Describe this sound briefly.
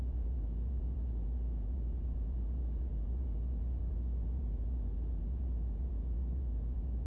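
Steady in-flight cabin noise of an Embraer 190SR's General Electric CF34 turbofans and airflow, heard inside the cabin by the wing, with a deep constant rumble under an even rush and a faint steady high whine.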